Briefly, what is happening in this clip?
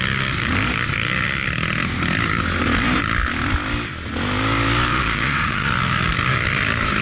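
Off-road racing dirt bike engine ridden hard on a trail, its pitch repeatedly rising and falling as the throttle is opened and closed through the gears.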